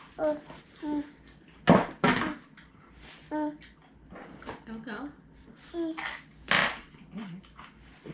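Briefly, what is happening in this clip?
A toddler babbling and making short vocal sounds, broken up now and then by sharp knocks.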